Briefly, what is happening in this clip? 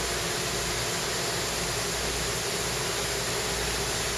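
Steady, even hiss with a faint steady hum: the room noise of a shop with its air conditioning running.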